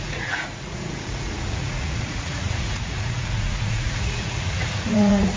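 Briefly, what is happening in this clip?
Stir-frying green beans and chicken skin in a nonstick wok.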